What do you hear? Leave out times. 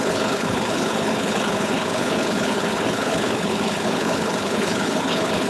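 A 16mm film's soundtrack played through the Bell & Howell 8D 655 projector's amplifier, with the projector's mechanism running steadily underneath. On the soundtrack a small model-airplane engine whines.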